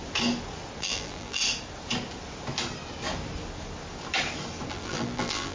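Light clicks and knocks of a large wooden dowel blank being handled on the pin of a wooden belt-sander jig, its wing nut and lever being worked: a string of separate knocks about one every half second, the sharpest about four seconds in.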